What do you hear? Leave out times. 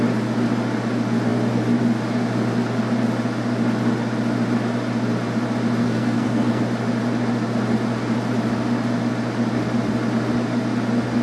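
Metal lathe running with its four-jaw chuck spinning.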